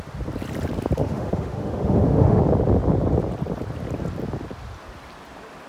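Wind buffeting the microphone: a loud, low rumble that flutters at first, swells about one and a half seconds in and dies down near the end.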